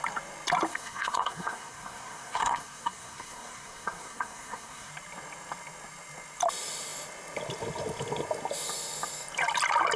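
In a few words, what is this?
water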